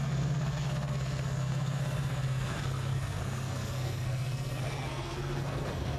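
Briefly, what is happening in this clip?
WDP4D diesel-electric locomotive, with its EMD 16-cylinder two-stroke engine, running hard with a steady low drone as it approaches and passes.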